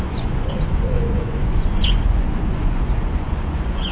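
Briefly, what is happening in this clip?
Small garden birds chirping in short high calls throughout.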